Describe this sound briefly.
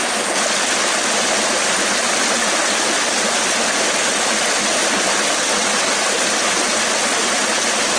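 Small rocky mountain stream running over a low ledge and riffle: a steady, even rush of water.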